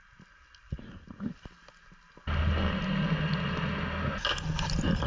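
After a couple of seconds of near quiet with a few low thumps, a boat engine's steady low hum starts suddenly about two seconds in, with rushing water. From about four seconds in, water splashes over it.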